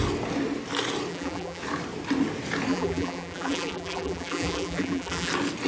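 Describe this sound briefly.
Cow being milked by hand.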